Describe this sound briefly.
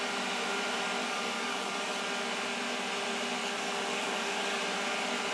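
Steady whirr of a kitchen extractor fan over the sizzle of beef cubes searing in a pan.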